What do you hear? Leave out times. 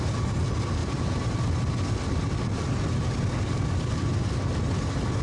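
Steady running noise of a vehicle with its engine on, heard from inside the cabin: an even low rumble and hiss, with a thin high whine held throughout.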